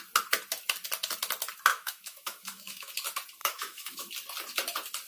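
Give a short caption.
Metal utensils clinking, knocking and scraping against a cooking pot in irregular strokes.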